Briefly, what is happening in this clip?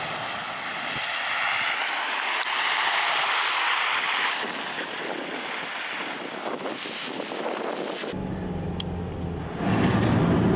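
Car tyres hissing through standing water on a flooded street as a car drives past.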